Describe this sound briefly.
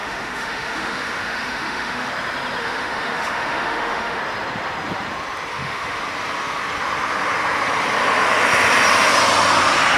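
Trolleybus driving past on its overhead wires, heard mostly as road and tyre noise over general street traffic.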